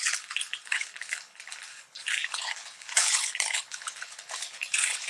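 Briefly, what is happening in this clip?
Trading-card pack foil wrappers crinkling and tearing as they are ripped open by hand: a run of irregular, sharp crackles.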